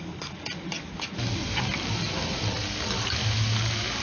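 A spatula clicking and scraping against a frying pan as minced garlic sizzles in butter; about one and a half seconds in, chicken stock poured into the hot pan sets off a louder, steady sizzle.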